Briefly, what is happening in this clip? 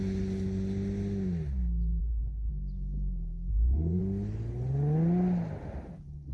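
Infiniti FX35's 3.5-litre V6 revving up and falling back again and again, about eight surges, as the all-wheel-drive SUV pushes through deep snow. A rushing hiss rises and fades with the harder revs.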